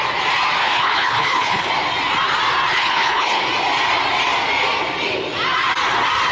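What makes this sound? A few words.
crowd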